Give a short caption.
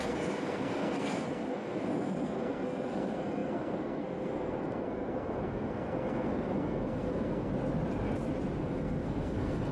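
81-717.5 metro train accelerating out of the station.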